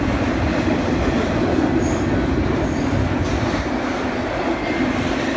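Double-stack container cars of a freight train rolling past: a steady rumble of steel wheels on rail.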